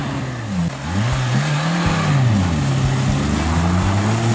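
Suzuki Samurai's engine revving up and down several times as the 4x4 drives through a muddy, water-filled rut. It gets louder about a second in, with a rushing wash of splashing over the engine.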